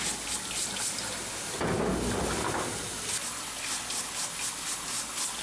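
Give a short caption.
Tap water running into a stainless steel sink while a stiff plastic brush scrubs clam shells in quick rhythmic strokes.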